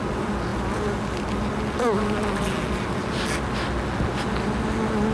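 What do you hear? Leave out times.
Honeybees buzzing at the hive entrance: a steady low hum of many wings.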